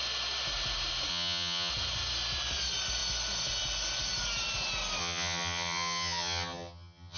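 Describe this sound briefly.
Electric compound miter saw running as its blade cuts into a Nike Joyride running shoe.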